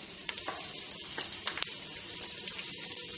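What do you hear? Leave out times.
Chopped ginger, garlic and green chillies sizzling in hot oil in a nonstick frying pan: a steady hiss with scattered crackles.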